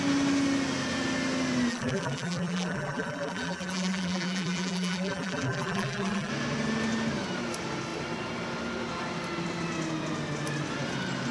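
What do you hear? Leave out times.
MAN 18.220 bus's diesel engine heard from inside the saloon.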